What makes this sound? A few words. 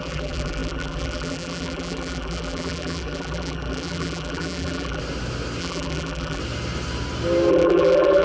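train whistle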